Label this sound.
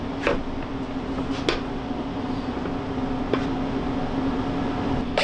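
cordless drill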